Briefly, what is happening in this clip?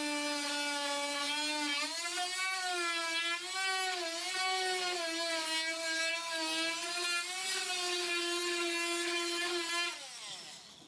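Corded DeWalt oscillating multi-tool with a straight blade cutting through wood flooring along a metal template: a steady high-pitched buzz whose pitch sags as the blade is pushed into the cut.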